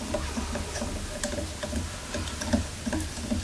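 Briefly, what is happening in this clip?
Acme lead screw being turned by hand through its Acme nut, giving faint, irregular small ticks as the threads engage.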